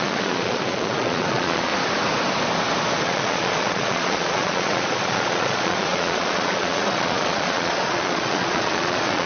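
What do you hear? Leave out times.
Forest stream rushing over rocks in small cascades: a loud, steady rush of white water.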